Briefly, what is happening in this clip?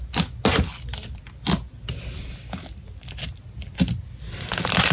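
Store-bought Elmer's slime being squeezed, stretched and poked by hand, making irregular sticky crackles, clicks and small pops.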